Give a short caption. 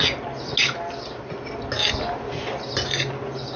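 Metal spoon and fork clinking and scraping against glass bowls while eating: a few short, sharp clinks.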